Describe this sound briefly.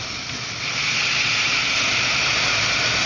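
Moto Guzzi V-twin motorcycle engine pulling up a mountain road, heavy wind rush on the action camera's microphone.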